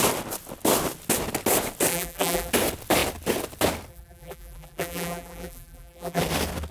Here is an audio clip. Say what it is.
Soundscapes > Nature
Footsteps in a frozen snow various speed recorded with zoom H5